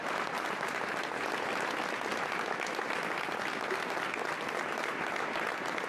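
A crowd applauding, many hands clapping at once, in response to the announcement of the winning candidate's vote total.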